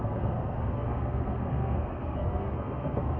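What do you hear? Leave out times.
Steady road and engine rumble from inside a moving car's cabin.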